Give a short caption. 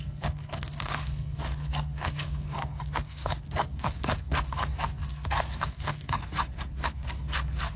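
Knife blade scraping and trimming soil off the base of a freshly picked bolete mushroom's stem: quick, dense scratching and crunching clicks over a steady low hum.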